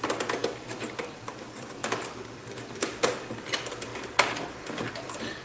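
Irregular small plastic clicks and taps as fingers work loose the gun travel lock on a 1/16 scale model tank, freeing the main gun barrel.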